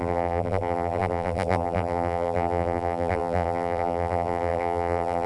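Cessna 172's piston engine and propeller running steadily at low power, with a rush of air, as the plane rolls along the runway.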